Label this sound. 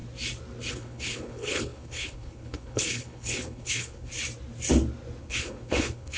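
safety razor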